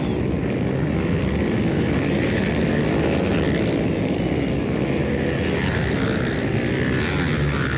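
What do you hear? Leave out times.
Dirt bike engines revving hard as the bikes ride by one after another. The engine note keeps rising and falling as each rider accelerates past, over a continuous drone of engines.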